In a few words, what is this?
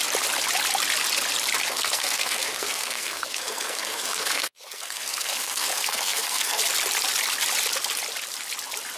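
running water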